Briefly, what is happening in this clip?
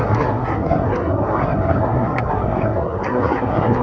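Steady rushing and sloshing of sea water against the hull of a small fishing boat.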